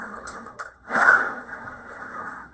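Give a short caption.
A long steel angle being laid on a steel workbench and shifted into place: a scrape of metal on metal.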